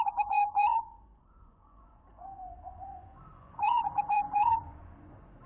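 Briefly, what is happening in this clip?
Zebra dove (perkutut) singing.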